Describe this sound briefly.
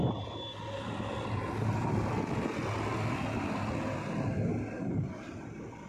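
JCB 3DX backhoe loader's diesel engine running steadily as the machine drives along a road, with wind buffeting the microphone.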